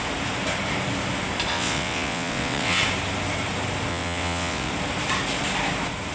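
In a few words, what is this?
kitchen ambience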